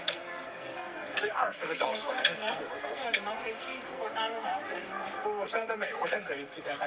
Hartford Rd, New Britain, CT 06053美国 - Korean Restaurant
This is recorded from a Korean restaurant in Hartford, CT, USA. There are some Chinese students having dinner here. They are discussing about their vacation plan and college situation while enjoying their food. This is recorded by iPhone 12. The sound of students is very cleared.
Connecticut, United States, 8 January 2022